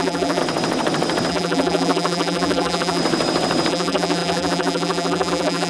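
Helicopter rotor and engine noise: a steady, fast chopping that does not change.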